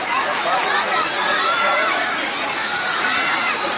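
Many people and children talking and calling out at once, a steady crowd babble with no single clear voice.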